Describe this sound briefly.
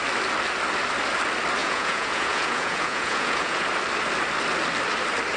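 Large audience applauding, a dense, steady clapping that holds at one loud level without a break.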